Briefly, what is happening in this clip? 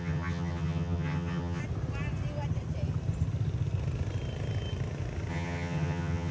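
Outdoor ambience: several people's voices chattering faintly in the background over a steady low rumble.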